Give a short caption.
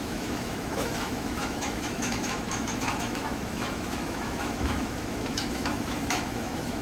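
Long metal spatulas scraping and clacking on a large round flat-top griddle as cooks push and turn food, with irregular sharp knocks over the steady sizzle of frying.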